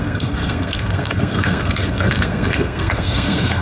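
English bulldog puppies lapping and licking from a stainless steel bowl: irregular wet clicks and smacks, with a brief hiss near the end.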